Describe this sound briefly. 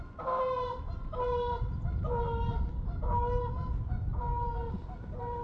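A goose honking repeatedly.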